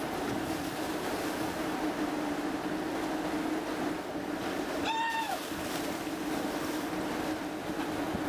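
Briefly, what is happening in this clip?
Steady rush of water running down the waterslide into its splashdown runout, over a low steady hum.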